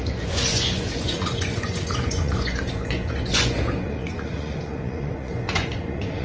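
Water dripping and trickling back into a plastic tub as handfuls of wet grated potato are squeezed out by hand, with a few louder drips and splashes.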